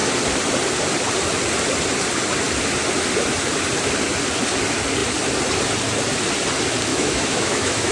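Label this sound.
stream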